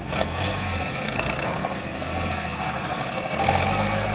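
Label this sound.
truck engine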